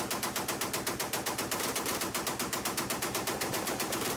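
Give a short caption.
Machine guns firing on full auto.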